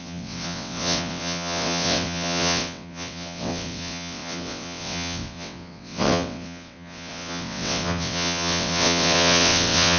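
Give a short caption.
Thin plastic carrier bag rustling and crinkling as schoolbooks are pulled out of it and handled.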